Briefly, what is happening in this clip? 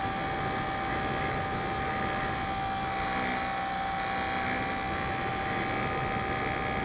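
Super Cub LP model airplane's electric motor and propeller running steadily in flight, heard from the plane's onboard camera: a steady high whine over a constant rush of noise.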